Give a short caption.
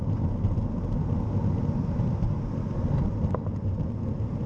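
Wind rushing over a mounted camera's microphone, with steady road noise from riding along a street.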